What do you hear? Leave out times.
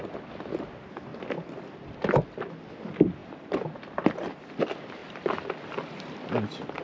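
Small waves lapping and washing against the breakwater rocks, with scattered sharp clicks and splashes.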